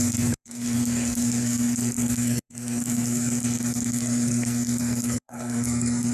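Sisig sizzling on a hot sizzling plate, a steady hiss with fine crackles from the bubbling fat and sauce. The sound drops out briefly three times where the footage cuts.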